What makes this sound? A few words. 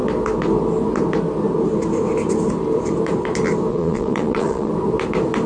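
phone keypad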